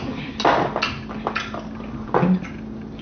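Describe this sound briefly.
Close-up eating sounds: many irregular sharp clicks and crackles as grilled shrimp are peeled and handled on wooden skewers over a plastic plate, mixed with chewing. A steady low hum runs underneath.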